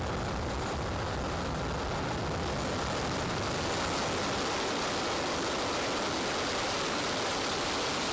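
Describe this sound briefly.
Twin Rolls-Royce Avon turbojets of an English Electric Lightning F.6 running during a ground engine run: a very loud, continuous roar.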